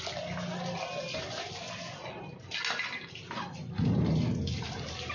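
Water from a garden hose pouring and splashing into a plastic pressure sprayer's tank, running steadily, with a sharp knock about two and a half seconds in and a louder, heavier rush of water from about four seconds.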